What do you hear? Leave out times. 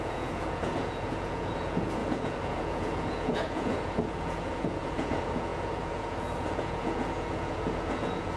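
KiHa 220 series single-car diesel railcar running along the line, heard from the front cab: a steady diesel engine hum under the rolling noise, with wheels clicking over the rail joints and squealing at times on the curves.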